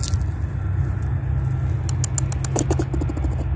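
Clicks and light rattling of a wire-mesh live trap being handled, with a quick run of clicks a little past the middle, over a steady low rumble.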